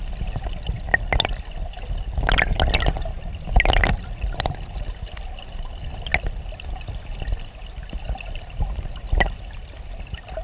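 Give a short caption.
Mountain stream water heard through an underwater camera housing.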